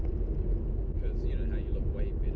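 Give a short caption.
Car driving, with a steady low road rumble throughout and faint, unclear voices over it.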